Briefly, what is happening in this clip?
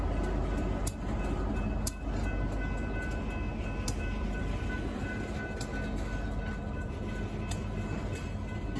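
Slow freight train rolling past: the low rumble of the diesel locomotives gives way to tank cars rolling over the rails, under a steady high squeal.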